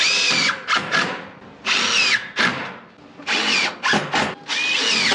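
Cordless drill driving screws through corrugated metal sheeting into a wooden frame: three long runs of motor whine that climbs and dips in pitch, with short trigger blips between them.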